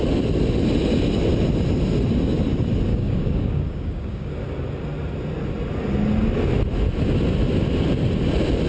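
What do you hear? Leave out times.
A car's engine and road and wind noise, heard from inside the car as it is driven hard through a cone course.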